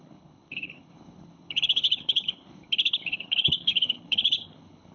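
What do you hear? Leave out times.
Ducklings peeping in clusters of rapid, loud, high cheeps, with a kitten purring faintly and low underneath.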